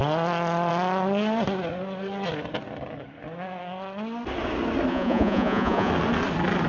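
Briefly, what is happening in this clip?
2021 World Rally Car engines (1.6-litre turbocharged four-cylinders) revving hard, rising and falling as the cars brake, change gear and accelerate through a tight section.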